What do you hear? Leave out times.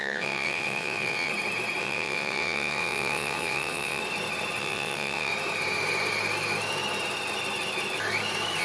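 Motor-driven test rig for a 3D-printed ABS clutch running under load, with a loud, high squeal from the belt and clutch drive.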